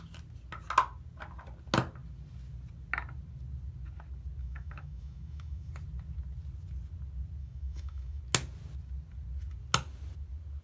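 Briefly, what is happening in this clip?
Hands working Play-Doh and its small plastic tubs: irregular sharp clicks and taps, a few of them loud, over a faint steady low hum.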